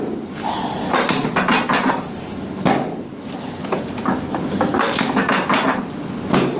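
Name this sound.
drop table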